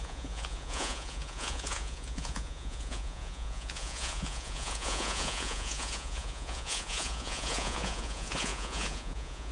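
Dry palm fronds rustling and crackling as they are handled and pushed into place on a hut roof. The crackling comes in irregular bursts, with a few louder sharp snaps in the second half.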